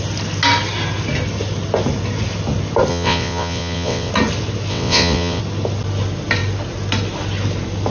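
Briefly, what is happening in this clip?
Cooking spoon knocking and scraping against a nonstick pan while stirring diced sausage.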